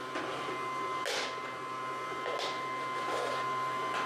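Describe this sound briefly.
Toppolino toy vacuum cleaner's small motor whirring steadily with a thin high whine. About five sharp plastic knocks break into it as the nozzle head is knocked against the wooden floor.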